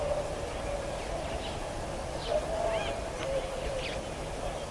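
Wild birds calling: repeated short lower calls and scattered brief high chirps over a steady background hiss.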